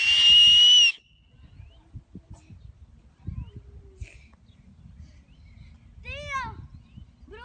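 A shrill whistle, one steady high note held for about a second just after the start. Near the end comes a short high-pitched cry.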